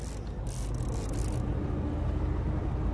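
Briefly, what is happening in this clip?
Sportfishing boat's engines running with a steady low rumble.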